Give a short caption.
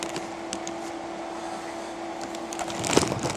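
Handling noise from a camera being positioned and repositioned by hand: scattered small clicks and knocks over a steady hum.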